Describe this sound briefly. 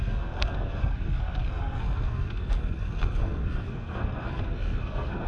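Wind buffeting the microphone of a moving bicycle rider, a steady low rumble with no pause.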